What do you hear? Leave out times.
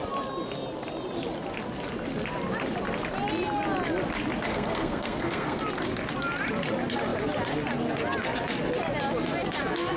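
Many voices talking at once in an outdoor street crowd, with no single voice standing out, over frequent short clicks and footfalls of people walking past close by.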